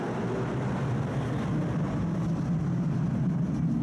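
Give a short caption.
Steady running noise heard from inside a tram: a rumble and hum from the car itself, with road traffic going by outside the window.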